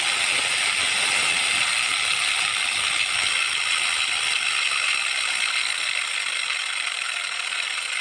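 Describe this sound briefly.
Angle grinder fitted with a chainsaw attachment running on a homemade speed regulator.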